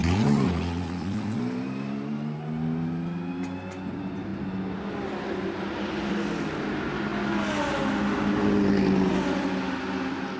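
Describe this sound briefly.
BMW M4 GT3's twin-turbo 3.0-litre straight-six P58 engine running at low revs.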